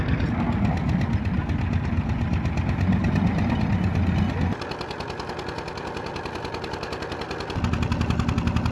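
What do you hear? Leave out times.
Diesel engine running with a loud, rapid rattling knock.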